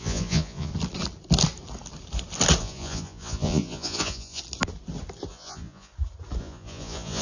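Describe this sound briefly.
Packing paper (tissue paper and honeycomb kraft wrap) being handled and pulled from a cardboard box.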